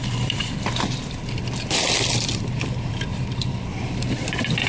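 Plastic packing bag rustling in one short burst about two seconds in, with a few light clicks and taps from handling the statue piece.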